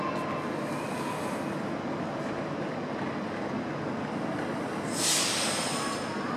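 Class 323 electric multiple unit standing at the platform, its onboard equipment giving a steady hum. About five seconds in, a short burst of hiss.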